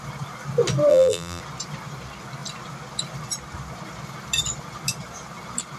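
Light clicks of spoons against plates during a meal, with one short cooing call that rises and falls about half a second in.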